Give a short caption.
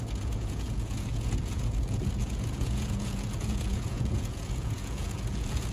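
Heavy rain beating on a car's roof and windscreen, heard from inside the cabin, over the steady low hum of the engine and tyres on the wet road as the car drives slowly.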